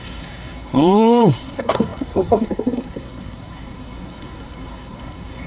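A man's drawn-out wordless whoop, rising then falling in pitch, about half a second in: an angler's excited shout while reeling in a hooked fish. A few short sharp sounds follow, over a steady low rumble.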